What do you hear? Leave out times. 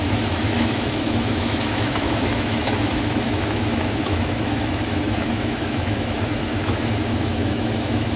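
Swiss chard leaves sizzling and simmering in a pan in the water they release as they wilt, a steady hiss.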